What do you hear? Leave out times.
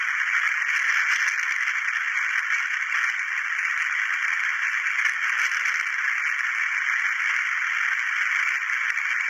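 Steady hiss of radio static, white noise from a tabletop radio tuned between stations, unbroken throughout with only faint crackles now and then.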